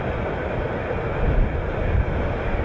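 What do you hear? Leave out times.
Heavy rail-mounted ore-handling machinery running, a stacker-reclaimer and its conveyors: a steady mechanical rumble and clatter, with a few sharper knocks now and then.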